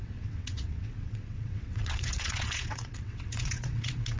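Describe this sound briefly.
Foil-lined plastic snack-cake wrappers (Fudgee Barr packs) crinkling in irregular bursts as they are picked up and turned over in the hands.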